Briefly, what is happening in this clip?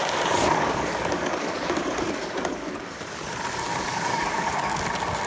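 Accucraft C38 gauge 1 live-steam model locomotive running with its train on garden railway track.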